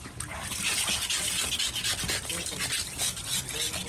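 A knife scraping a mutton trotter clean, in quick, uneven strokes, several a second.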